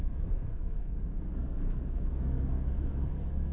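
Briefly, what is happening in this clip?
A van driving along at a steady speed, heard from inside the cab: a continuous low rumble of engine and tyre noise.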